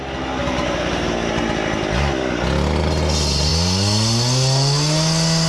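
A loud motor-driven machine running; about halfway through it speeds up, its pitch rising over a couple of seconds to a steady high drone, and a hiss joins in.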